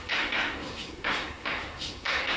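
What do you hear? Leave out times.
Chalk writing on a chalkboard.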